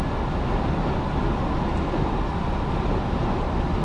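Steady road noise inside a car's cabin at highway speed: a low, even rumble of tyres and wind.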